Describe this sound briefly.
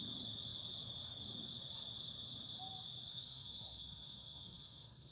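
Night animal sounds.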